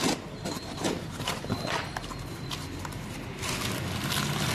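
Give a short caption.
Irregular clicks and knocks of hand tools and metal engine parts being handled during engine reassembly.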